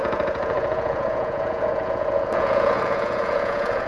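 Small tiller-steered outboard motor running steadily, pushing a small aluminium boat along, with a fast even pulsing and a steady mid-pitched drone, a little harder past halfway.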